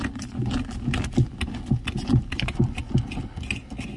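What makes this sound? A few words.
gear knob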